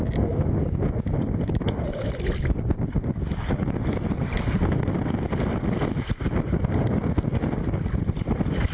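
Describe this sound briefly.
Strong wind buffeting the microphone, a deep rumble that rises and falls in gusts, over choppy water around a kayak.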